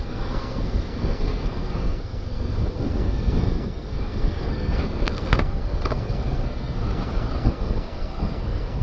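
Motorcycle engine running at low road speed, with wind buffeting the microphone.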